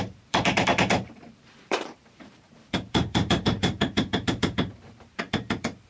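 Small hammer tapping an M3 screw held in pliers, driving the centre pin of a plastic rivet into the rod of a Volvo 850/V70 load cover roller. Quick light metal-on-metal taps come about eight a second, in several short runs with brief pauses between.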